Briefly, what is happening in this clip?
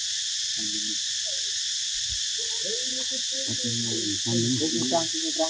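Steady, high-pitched insect chorus droning without a break.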